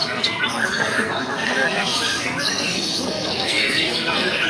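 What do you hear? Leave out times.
A chorus of many caged songbirds singing and calling at once: dense, overlapping chirps, trills and whistles with no pause.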